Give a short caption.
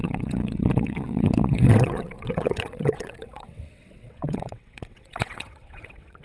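Sea water rushing and bubbling around a camera as snorkelers swim and dive, heard muffled underwater.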